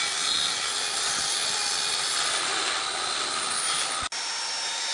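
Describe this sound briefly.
Handheld circular saw running and cutting through pallet boards: a steady high-pitched whine with the rasp of the blade in the wood. It changes abruptly a few times.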